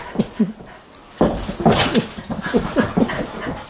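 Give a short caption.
A collie and a Belgian Tervuren puppy play-fighting, their dog vocal sounds coming in quick, irregular bursts.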